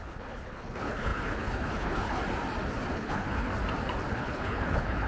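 Steady city street noise with a low traffic hum, growing fuller and louder about a second in.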